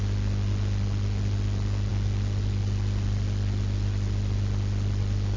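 Steady static hiss with a low, constant electrical hum: the noise floor of an open computer microphone with no one speaking.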